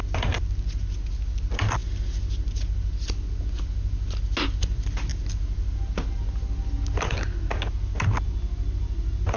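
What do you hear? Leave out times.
Trading cards being picked up and set down on the table.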